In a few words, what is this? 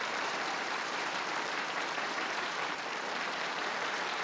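audience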